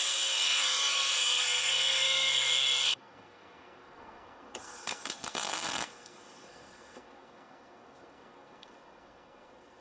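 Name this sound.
angle grinder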